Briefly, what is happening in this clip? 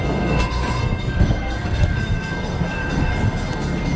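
Small boat's outboard motor running steadily, a low rumble with a constant whine over it.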